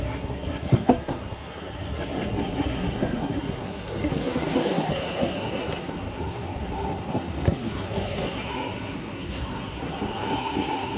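Alstom X'Trapolis electric suburban train pulling into the platform: a steady rumble of wheels on rail with a few sharp clicks early on. From about halfway through, a whine of several tones slowly falls in pitch as the train slows.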